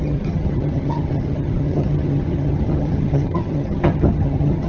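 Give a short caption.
Interior ride noise of an LIRR Bombardier M7 electric multiple-unit railcar: a steady low rumble with faint steady tones over it and occasional sharp clicks scattered through it.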